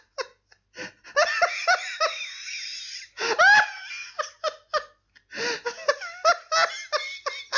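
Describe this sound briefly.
A person laughing wildly, like a madman, in long fits of rapid bursts broken by short pauses.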